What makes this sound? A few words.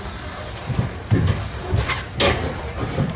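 climbing on racking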